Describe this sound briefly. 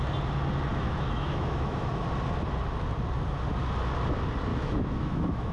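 Steady road and engine noise of a vehicle driving along a highway, with a constant low hum. A few faint, brief high tones from other traffic come through now and then.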